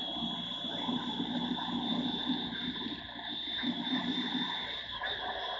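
Motorcycle riding at about 30 mph on a wet highway: the engine running, under wind and wet-tyre road noise. A steady high-pitched whine sits over it.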